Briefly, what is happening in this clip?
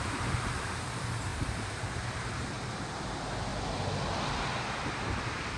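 Wind blowing across the river.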